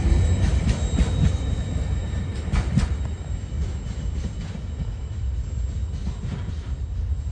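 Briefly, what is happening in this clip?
Freight train's container flat wagons rolling past, a steady rumble with irregular clicks and knocks of the wheels over the rail joints.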